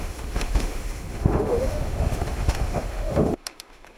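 Mountain bike descending a rocky trail, heard through an action camera's microphone: loud wind buffeting and trail rumble. It cuts off suddenly near the end to a much quieter scene with a few sharp clicks.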